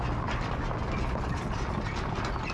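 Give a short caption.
A pickup pulling an old canoe trailer along a gravel drive, the trailer clattering and rattling and fading as it goes.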